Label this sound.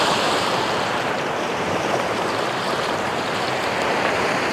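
sea waves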